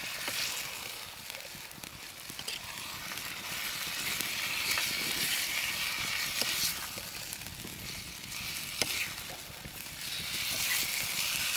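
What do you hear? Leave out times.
Chicken frying in hot oil in a pot, sizzling steadily while it is stirred and mixed with a spoon, with occasional scrapes and clicks of the utensil. The sizzle swells and eases as the pieces are turned.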